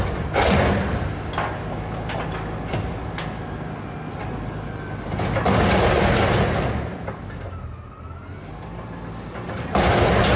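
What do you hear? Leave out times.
CNG engine of an Autocar ACX front-loader garbage truck running under hydraulic load as its Heil Half/Pack arms hold a dumpster upside down over the hopper and shake it out: a steady engine hum broken by several loud metal clanks and crashes of the can and falling trash.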